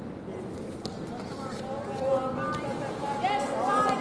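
Indistinct voices of onlookers calling out over a steady background murmur in a reverberant gym, growing louder near the end.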